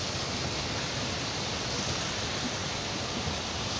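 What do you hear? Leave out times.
A flooded river in spate rushing steadily, a constant, even wash of water noise from the high, muddy water.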